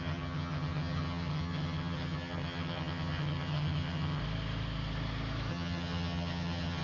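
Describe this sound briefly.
1955 Jaguar XK140's 3.4-litre twin-cam straight-six running at a steady cold-start fast idle.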